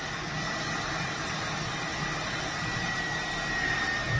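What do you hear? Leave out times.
A hair dryer running steadily: an even rush of air with a thin, steady high whine.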